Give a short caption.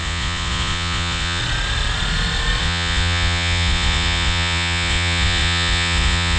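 Kawasaki Ninja 300 parallel-twin engine heard from the riding bike.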